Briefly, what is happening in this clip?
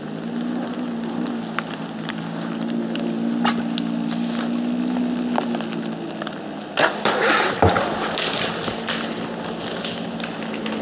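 A compound bow shot at a black bear.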